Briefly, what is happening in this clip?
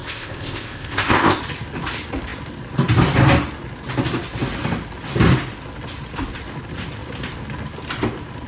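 A few scattered knocks and clunks of kitchen handling.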